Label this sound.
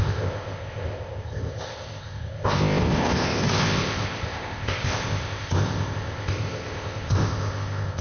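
basketball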